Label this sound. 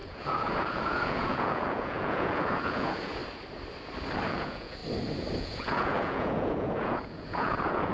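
wind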